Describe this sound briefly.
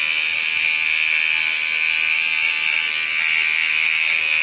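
Electric hair clipper buzzing steadily as it trims hair at the nape.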